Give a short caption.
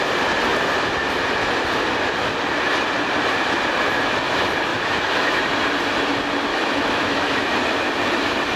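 Long container freight train rolling steadily across a stone arch viaduct: a continuous rush and rumble of wagon wheels on the rails with a faint steady whine.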